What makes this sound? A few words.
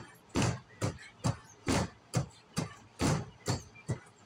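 punching bag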